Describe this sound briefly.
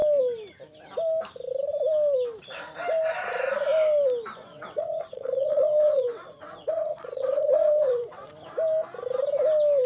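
Ringneck dove (puter) cooing.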